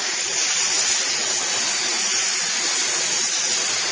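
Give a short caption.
Iwata compressed-air spray gun hissing steadily as it sprays filler primer onto a tractor body part.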